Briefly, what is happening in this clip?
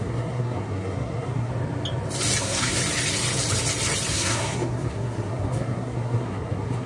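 Kitchen range-hood exhaust fan running with a steady hum. A few light clicks come.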